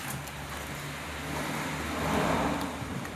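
A motor vehicle passing: a steady engine hum with road noise that swells to its loudest about two seconds in, then fades. A few light clicks come from the plastic flex board being handled.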